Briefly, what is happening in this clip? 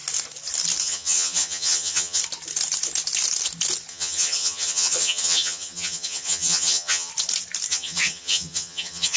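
Pork patties deep-frying in hot oil in a wok: a steady sizzle thick with rapid crackling and popping.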